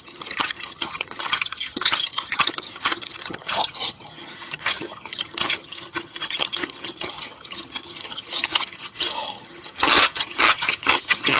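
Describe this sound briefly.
A person chewing food close to the microphone, with crisp crunches and wet mouth clicks.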